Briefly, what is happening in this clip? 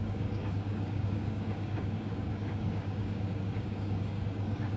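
Reef aquarium's water pumps and powerheads running with a steady low hum, over a faint even hiss of moving water.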